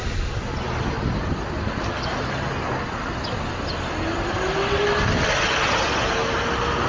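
Street traffic noise with a steady low rumble. A vehicle passes close about five seconds in, and a whine rises slowly in pitch as it goes by.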